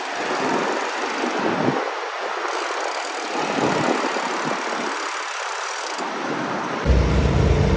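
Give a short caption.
City street traffic noise, a steady hum of cars on busy roads.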